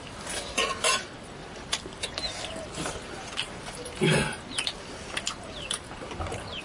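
Metal plates and dishes clinking and knocking as people eat by hand, in scattered sharp clinks, with a louder knock about half a second in and another a little past halfway.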